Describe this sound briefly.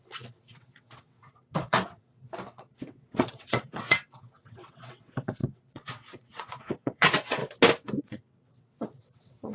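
Shrink wrap being slit with a box cutter and torn off a trading-card box: irregular crinkling, tearing and sharp clicks, with scrapes and knocks of a metal tin being handled. A steady low hum sits underneath.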